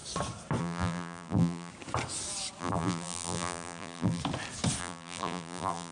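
Vent hose being slid down behind a metal support tube, bumping and rubbing against it in a series of irregular light knocks.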